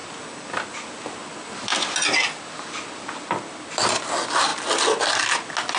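A pale green pepper handled and cut on a plastic cutting board: a brief rubbing burst about two seconds in, then from about four seconds a denser run of crisp scraping and crunching as a knife cuts into the pepper.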